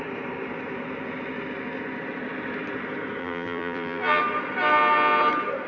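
Lionel Legacy ES44 O-gauge diesel locomotive running with a steady rumble, then its horn sounds about four seconds in: a short blast followed by a longer one.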